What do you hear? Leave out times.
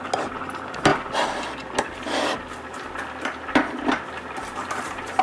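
Irregular knocks and clanks of kitchen utensils and a metal stockpot being handled at the stove, over a steady hiss.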